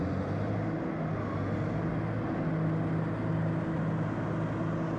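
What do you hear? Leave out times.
Caterpillar 621F wheel tractor-scraper's diesel engine running as the machine drives, its pitch rising and falling with throttle and gear changes.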